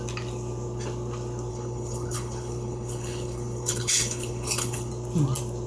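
Close-up eating sounds: a person chewing and biting food eaten by hand, with a few crisp clicks, the loudest about three and a half seconds in. A steady low hum runs underneath.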